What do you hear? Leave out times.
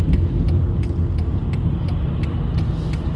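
Car interior noise while driving slowly: a steady low engine and road rumble, with faint light ticks now and then.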